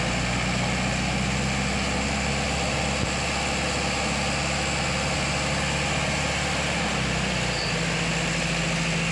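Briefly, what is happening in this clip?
A farm tractor's engine running steadily under load as it tows a loaded dump truck uphill, with the truck's engine running as well.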